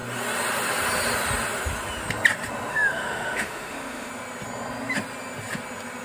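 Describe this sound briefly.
Plastic clicks and knocks as the vacuum cleaner's top cover is snapped shut.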